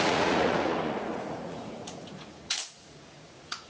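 The report of a Swiss K31 rifle's 7.5 mm shot rolling away across the range and fading over about two and a half seconds. It is followed by three sharp metallic clicks, about a second apart, as the rifle's straight-pull bolt is worked.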